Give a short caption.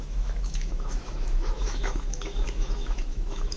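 A man chewing a mouthful of rice and chicken curry close to the microphone, with irregular small mouth clicks throughout.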